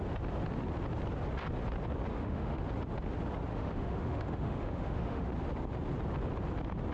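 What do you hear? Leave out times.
Steady rumble of tyre and wind noise from a car cruising at expressway speed.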